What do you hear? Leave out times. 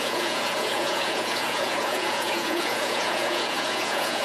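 Steady, unbroken rush of circulating aquarium water, with a faint steady hum beneath it.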